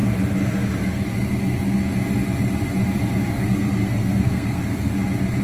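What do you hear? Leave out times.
Goodman gas furnace running steadily with the inducer motor and burners lit, a constant mechanical hum.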